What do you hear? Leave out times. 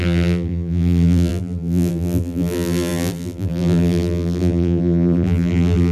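Sand rail and side-by-side engines revving hard under full-throttle launches across the sand. The pitch climbs and drops again and again, with bursts of hissing noise over it.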